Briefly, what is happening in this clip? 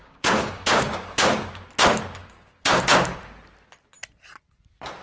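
Glock 21 .45 ACP pistol firing about nine shots in quick succession, several as rapid doubles, each bang with a short echoing tail.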